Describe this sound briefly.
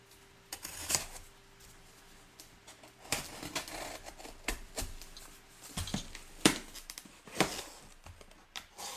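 A cardboard shipping box is handled on a tabletop.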